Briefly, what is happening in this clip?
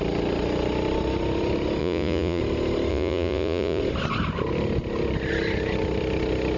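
Racing kart engine heard from onboard at race speed.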